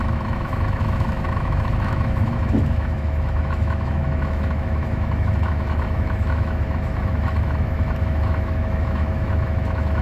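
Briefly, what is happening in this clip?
Scania DC09 five-cylinder diesel of a Scania K320UA articulated bus idling, heard from inside the passenger cabin: a steady low rumble with a constant whine over it.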